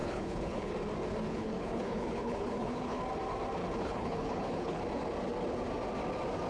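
Tosaden tram running along the track, heard from inside near the driver's cab: a steady rumble of wheels on rails with a whine from the motors and gears that grows clearer about one and a half seconds in.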